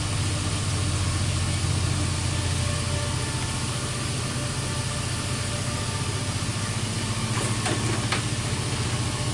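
Steady low mechanical hum with a faint hiss, with a few light clicks about seven and a half seconds in.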